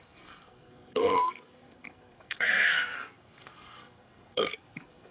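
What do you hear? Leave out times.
A man belching repeatedly after chugging a can of carbonated malt drink in one go.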